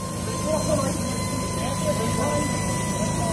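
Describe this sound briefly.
Mechanics working under a rally car, with hand tools clinking and knocking, voices talking and a steady mechanical hum.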